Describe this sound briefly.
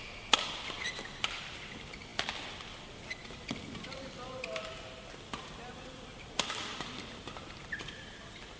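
A badminton rally.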